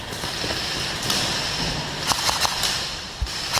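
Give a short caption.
Airsoft guns firing during a game.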